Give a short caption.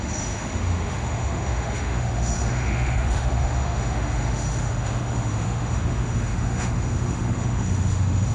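Steady high-pitched insect trill, cricket-like, over a continuous low rumble.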